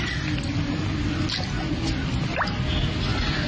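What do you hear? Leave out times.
Fish splashing as they crowd and thrash at the surface of a pond.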